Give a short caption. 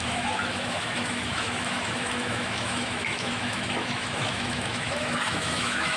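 Coated chickpeas deep-frying in hot oil in a kadai, a steady sizzle of bubbling oil.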